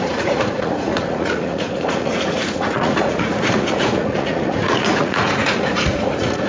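A hand rummaging inside a cardboard box, making rustles and light irregular knocks and taps of cardboard packaging, with a few sharper taps about two and a half seconds in, a quick cluster around four and a half seconds in, and another near the end.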